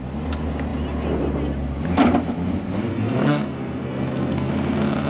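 Lada 21074 rally car's four-cylinder engine running steadily at a standstill, heard from inside the cabin, with a couple of brief voices over it.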